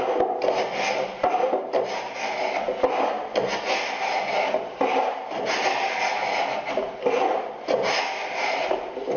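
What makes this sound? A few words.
hand plane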